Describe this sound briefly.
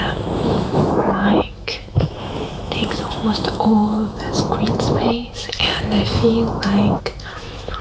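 A woman speaking softly, half-whispered, close to the microphone, with small clicks between phrases.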